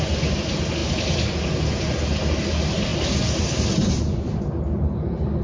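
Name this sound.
water tap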